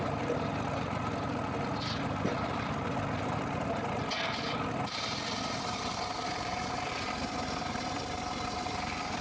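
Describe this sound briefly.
Homemade circular-saw sawmill running steadily, its engine-driven blade humming.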